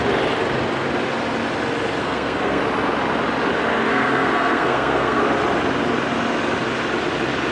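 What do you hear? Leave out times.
Caterpillar 336 hydraulic excavator's diesel engine running steadily under load as it digs sand, swings and empties its bucket into a dump truck.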